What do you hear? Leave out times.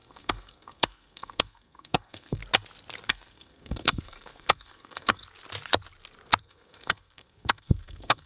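Wood being chopped with a blade.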